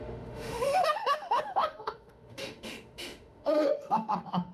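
A man laughing hard in breathy, choppy bursts. There is one fit about a second in, a few hissing breaths in the middle, and a second fit near the end.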